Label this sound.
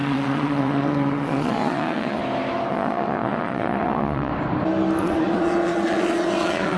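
race car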